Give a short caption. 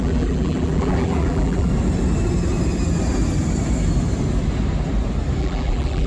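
Eight-car Budd R32 subway train running through the station on the express track without stopping: a steady rumble of steel wheels on rail that builds as the train nears.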